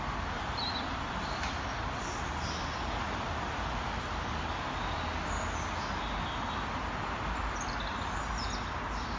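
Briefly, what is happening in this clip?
Outdoor ambience: a steady low rumble with scattered short, high chirps of small birds throughout.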